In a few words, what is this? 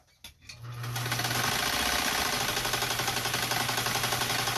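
sewing machine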